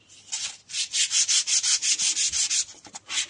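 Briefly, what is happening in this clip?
A folded pad rubbed briskly back and forth over the wax-coated wooden handle of an Opinel folding knife, buffing the wax in. It starts with a few scattered rubs and handling knocks.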